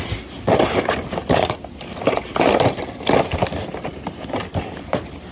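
Cardboard toy train boxes with plastic windows being handled and shifted: irregular taps, scrapes and rustles, with one sharp click about five seconds in.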